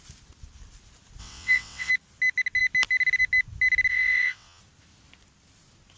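Metal detector pinpointer beeping: a high pip repeats in short bursts from about one and a half seconds in, quickens, and runs together into a continuous tone for about half a second before stopping. This is the sign of the probe closing on a buried metal target in the dug soil.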